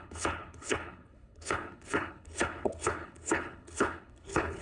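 A crinkle-cut knife chops through peeled Chinese yam and strikes a wooden cutting board. There are about ten crisp, evenly spaced chops, roughly two a second, with a short pause about a second in.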